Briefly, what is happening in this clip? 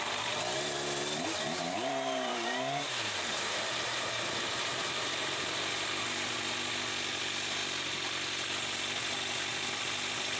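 Yamaha FZR sportbike's inline-four engine, heard from on the bike.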